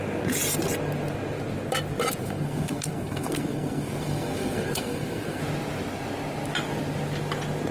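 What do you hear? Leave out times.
Clicks and clinks of a camping stove kit being handled: a gas canister and stove taken out of a metal pot, the stove screwed onto the canister and its plastic legs snapped open. Under them runs a steady low engine drone.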